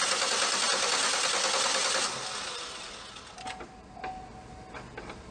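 2008 Chevy Impala's 3.5-litre pushrod V6 cranking on the starter without firing, a fast even pulse of compression strokes for about two and a half seconds before it stops. It cranks but will not start because the ignition gives no spark.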